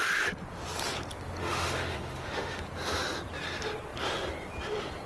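A man breathing hard in short, sharp breaths, about one a second, while balancing on a highline; the loudest comes just after the start. A low steady hum lies underneath.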